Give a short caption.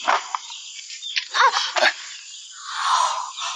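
Insects chirring steadily in the background.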